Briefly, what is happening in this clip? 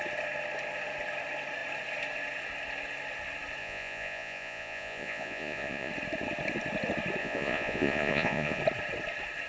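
Muffled underwater sound from a camera held below the surface of a swimming pool: a steady hum.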